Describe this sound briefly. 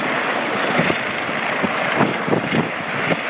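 Medical helicopter flying in and landing on a helipad, its rotor and engine running steadily.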